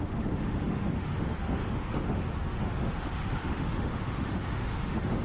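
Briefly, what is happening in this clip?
Steady wind rush buffeting the microphone of a bicycle-mounted camera while riding in a racing pack at about 45–50 km/h.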